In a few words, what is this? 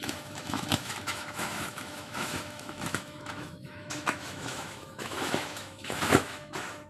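plastic sack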